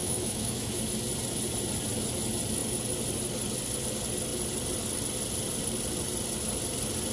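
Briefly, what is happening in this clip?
XY-TQ-B automatic toilet paper and kitchen towel rewinding machine coming up to speed.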